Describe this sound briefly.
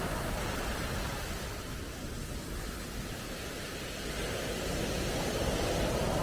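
Sea waves breaking and washing up a pebbly beach.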